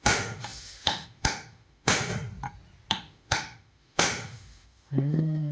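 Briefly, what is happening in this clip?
A hammer striking a combine cutter motor's steel pinion gear and shaft, braced on an axe head: about nine sharp metal blows, unevenly spaced.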